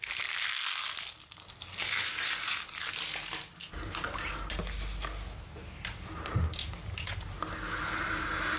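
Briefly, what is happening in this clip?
Paper packaging of an iPhone 13 box crinkling and tearing as it is opened.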